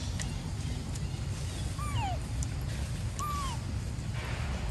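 Young macaque giving two short, falling squeaky calls about a second and a half apart.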